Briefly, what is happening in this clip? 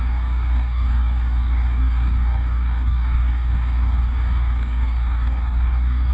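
Yak-52's nine-cylinder Vedeneyev M-14P radial engine and propeller running steadily, a deep drone with airflow noise, heard from inside the canopied cockpit during the final approach and landing.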